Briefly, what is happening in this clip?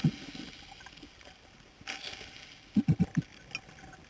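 Underwater.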